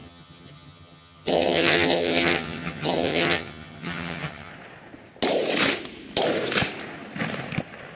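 Shotgun fire: two strings of about three shots each, a few seconds apart. Each shot is a sharp crack with a rolling echo.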